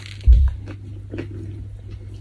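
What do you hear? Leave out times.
A man biting into a burger and chewing a mouthful, with faint small crunches and wet mouth clicks.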